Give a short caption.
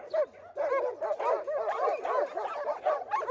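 A large pack of dogs barking, yipping and whining all at once, excited at feeding time.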